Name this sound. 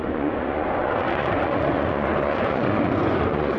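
fighter jet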